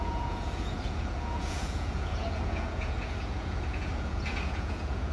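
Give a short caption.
Diesel shunting locomotive HAS 77 running and moving slowly along the track with a railcar in tow, its engine a steady low rumble.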